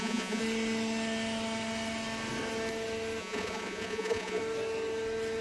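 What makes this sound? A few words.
hydraulic baler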